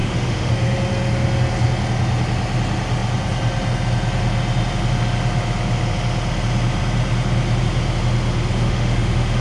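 Forklift engine running close by with a steady low hum as it brings a load up to the trailer.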